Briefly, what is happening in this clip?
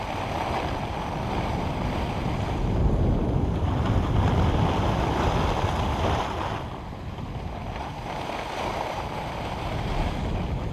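Skis scraping over packed snow in a hiss that swells and fades with each turn.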